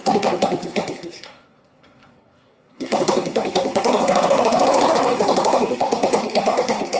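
Honda C70 Super Cub's 72 cc single-cylinder four-stroke engine, run on the bench with a little choke just after its first start: it fires and runs for about a second and a half, dies out, then is kicked again and catches about three seconds in. It runs on steadily, louder for a couple of seconds before easing back.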